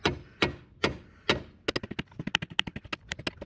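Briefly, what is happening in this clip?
Sledgehammer blows on a steel pivot pin, metal on metal, driving the pin out of the skid steer's track-frame cradle.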